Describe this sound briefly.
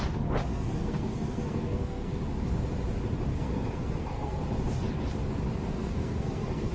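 JR West 221 series electric multiple unit (field-addition excitation control) running along the line: a steady rumble of wheels on rail and running gear, with a faint steady hum.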